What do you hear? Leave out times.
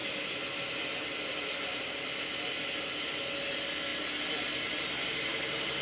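Factory machinery in a plastic bottle blow-moulding plant running: a steady hissing din with a faint hum.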